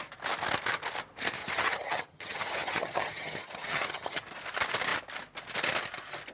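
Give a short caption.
Aluminium foil crinkling in uneven spells with short breaks, as hands crimp it tight around the rim of a baking dish to seal the dish shut.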